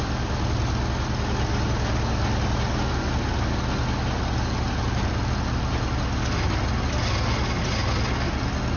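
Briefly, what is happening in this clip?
Crane truck's engine running steadily with a low drone.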